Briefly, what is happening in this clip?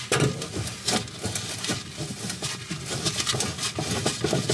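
Hand screwdriver driving self-tapping screws into the oven's sheet-metal back panel, a long run of metallic scraping and clicking as the screws turn and bite.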